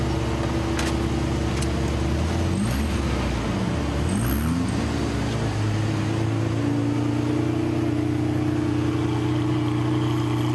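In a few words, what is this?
car engine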